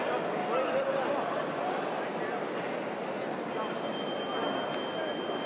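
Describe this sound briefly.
Busy crowd noise in a large indoor sports hall: many voices talking and shouting at once.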